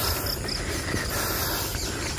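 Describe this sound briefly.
Outdoor ambience.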